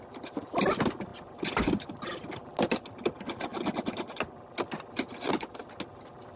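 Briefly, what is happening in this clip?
Hand ratchet with a 14 mm socket on an extension loosening windshield wiper arm nuts: short bursts of ratchet clicking and metal clinks as the socket is fitted and lifted off, with a few sharp single knocks.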